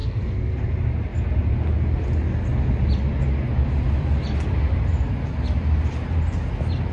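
Outdoor ambience: a steady low rumble with a small bird's short, high chirps a few times, every second or two.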